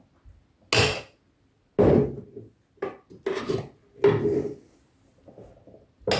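A spoon knocking and scraping against a blender jar and a bowl as hummus is scooped out, a string of separate clinks and scrapes about one a second, the loudest about two seconds in.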